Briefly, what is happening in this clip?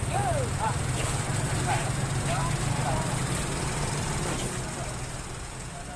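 A motor vehicle engine idling steadily close by, with scattered voices of people talking over it.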